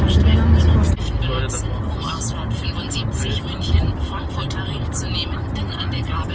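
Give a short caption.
Road noise inside a moving car's cabin at motorway speed: a steady low drone of tyres and engine.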